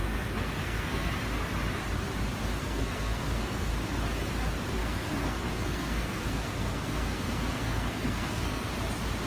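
Passenger boat under way: its engines running steadily under the rush of the churning wake, with wind buffeting the microphone in an uneven low rumble.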